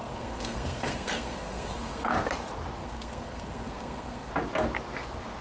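A few light clicks and knocks of metal hand work: a flathead screwdriver prying the old seal seat out of a pump impeller's hub, with the parts handled on a workbench. The loudest knock comes a little over two seconds in.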